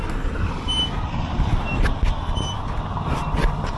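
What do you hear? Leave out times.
Knocks and handling noise on the steel frame and linkage of a pole-top high-voltage air-break switch, over a low rumble.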